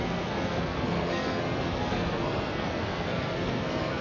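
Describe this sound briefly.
Steady, loud rushing of water from the Niagara River's rapids and falls, a continuous noise without breaks.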